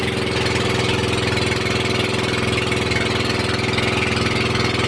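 Outrigger fishing boat's engine running steadily at an even speed.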